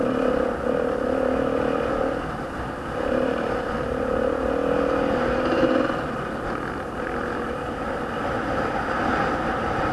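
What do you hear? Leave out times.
Enduro motorcycle engine revving hard and easing off again and again while riding a dirt track, its pitch rising and dropping with throttle and gear changes. Steady low wind rumble is on the on-board microphone.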